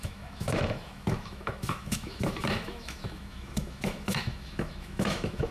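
Cleaver chopping on a round wooden chopping block: a string of sharp knocks at irregular intervals, some much louder than others.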